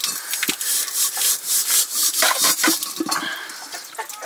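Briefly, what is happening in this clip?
Pot being stirred on the cook fire: a hiss that swells and fades, with clinks and knocks of the utensil. Hens cluck now and then over it.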